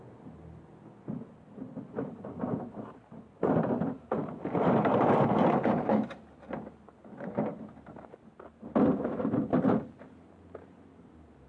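A Wolf walk-behind lawnmower with its engine off being wheeled over the ground and handled, giving irregular bursts of rattling, rustling and knocks along with footsteps. The loudest stretches come a little before the middle and again about nine seconds in.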